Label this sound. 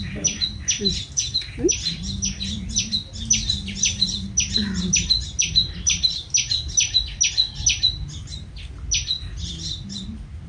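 bird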